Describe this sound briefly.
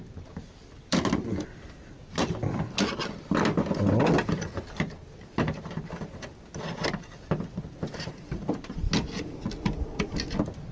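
Hand-disassembly of a monitor stand's plastic-and-metal swivel base: a screwdriver prying and scraping at the parts, with irregular clicks, knocks and rattles as they are worked loose and handled.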